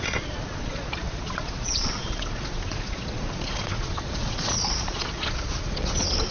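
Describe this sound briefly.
Stream water trickling around a raw plucked chicken as it is scraped and rubbed by hand.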